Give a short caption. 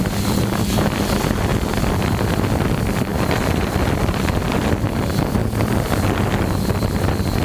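A camera drone's own motors and propellers humming steadily through its onboard microphone, with a thin high whine over a low hum, and wind rushing on the microphone.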